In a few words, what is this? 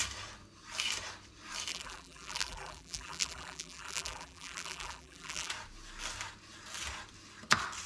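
knife chopping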